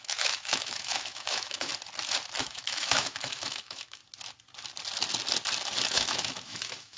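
Plastic packaging of a diamond painting kit crinkling and rustling in irregular handfuls as it is handled, with a brief lull just before the end.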